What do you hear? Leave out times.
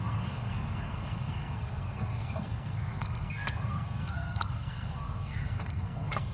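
High whistled animal calls, each sliding down in pitch and levelling off, come again and again in overlapping runs. Under them runs a steady low outdoor rumble.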